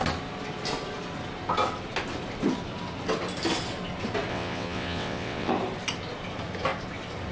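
Dishes and utensils clinking and knocking on a stainless steel kitchen counter, in irregular single strikes, over a steady background hum.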